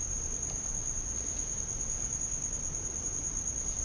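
Low background hiss with a steady high-pitched whine running through it: the recording's own constant noise floor between stretches of speech.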